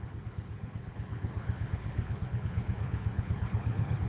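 Low, uneven rumble of motor vehicles in street traffic.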